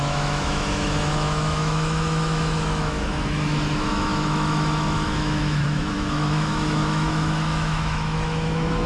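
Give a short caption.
A road vehicle's engine running at changing revs.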